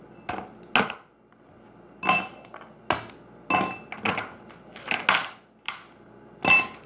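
Ice cubes being popped out of a plastic ice-cube tray and dropped into a glass: about a dozen irregular sharp clinks and clacks, several with a brief glassy ring.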